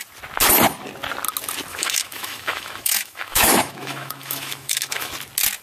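Two shotgun shots about three seconds apart, the first about half a second in, with quieter sharp clicks and clacks between them.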